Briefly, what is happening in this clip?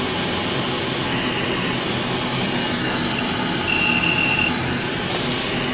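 Hot air rework station blowing a steady, faint hiss of hot air onto a laptop motherboard, melting the solder to free a ribbon connector.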